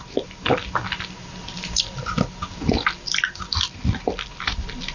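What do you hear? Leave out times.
Close-miked eating of juicy ripe mango flesh: biting and chewing the soft pulp, a steady irregular string of wet smacks and squishes.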